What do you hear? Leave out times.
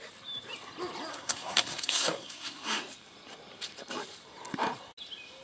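Dog barking now and then in short, separate calls.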